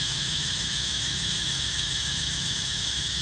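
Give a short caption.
Steady, high-pitched chorus of insects that drones without a break, over a low rumble.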